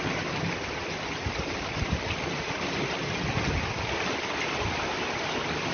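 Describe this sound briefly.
Steady rain falling on trees and bare ground.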